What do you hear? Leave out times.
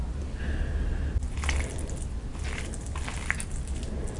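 A bare hand squeezing and mixing soft khichdi (rice and lentils) soaked in curry gravy.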